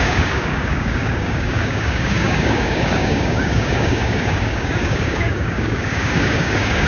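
Steady surf washing onto a sandy beach, with wind buffeting the microphone.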